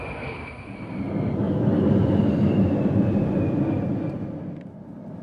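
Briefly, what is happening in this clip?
A-10 Thunderbolt II's twin TF34 turbofan engines rumbling as the jet flies low, with a high whine that falls in pitch as it goes by, several times over. A few sharp clicks break in along the way.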